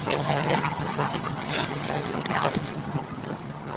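Dogs playing together, faint, with scattered short scuffles and breathy sounds.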